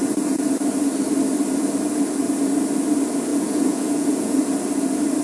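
Steady hum with hiss, briefly cutting out just after the start.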